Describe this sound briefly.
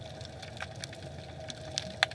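Underwater sound picked up by a submerged camera.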